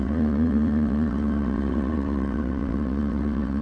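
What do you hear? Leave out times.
2003 Kawasaki ZX-6R 636's inline-four engine running at a steady pitch.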